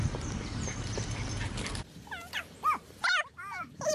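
Low wind rumble on the microphone, then from about halfway a small dog giving short, high whines that rise and fall, several in quick succession.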